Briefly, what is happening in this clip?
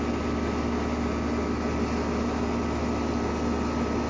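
Steady, unchanging mechanical hum made of several constant tones over a noisy drone, with no breaks or sudden sounds.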